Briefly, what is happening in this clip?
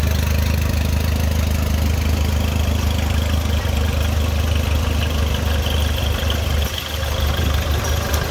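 Antique tractor engine running slowly with a strong, low note.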